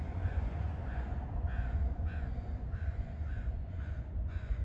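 A bird giving a run of short repeated calls, about two a second, over a steady low rumble.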